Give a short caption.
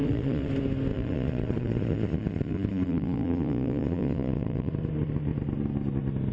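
Ski-Doo 600 SDI two-stroke twin snowmobile engine running on the trail, with an aftermarket Dynoport exhaust.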